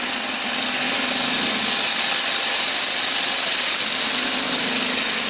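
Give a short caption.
Giddings & Lewis PT1800 CNC horizontal boring mill running.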